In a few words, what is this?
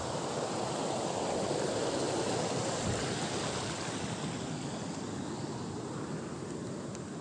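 river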